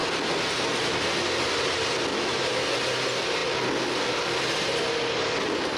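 Temple procession percussion of gongs and cymbals making a loud, continuous clashing din, with brighter cymbal crashes about five and a half seconds in.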